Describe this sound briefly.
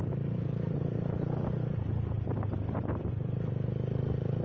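Honda CBR150R's single-cylinder four-stroke engine running while the bike is ridden, heard from the rider's seat, with wind and road noise.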